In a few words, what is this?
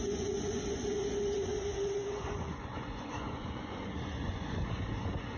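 jet engine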